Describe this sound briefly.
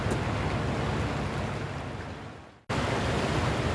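Steady rushing noise of wind and sea water.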